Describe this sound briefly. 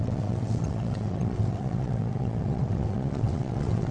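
Engine and road noise heard from inside the cabin of a vehicle in motion.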